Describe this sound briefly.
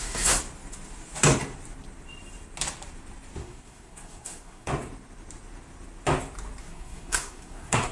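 Irregular clicks and knocks from hands handling a small plastic Android TV box and its plugged-in cables, about eight knocks spread unevenly.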